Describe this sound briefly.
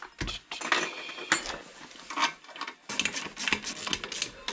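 Metal hand tools clicking and clinking in irregular knocks: a socket wrench working at a moped's exhaust mounting.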